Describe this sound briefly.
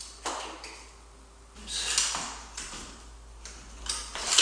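About half a dozen brief sliding and scraping sounds with light knocks, from a tape measure and combination square being handled against a vinyl floor plank while a cut is measured and marked.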